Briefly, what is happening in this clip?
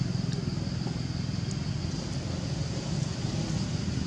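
Steady low background rumble with a thin high hiss over it.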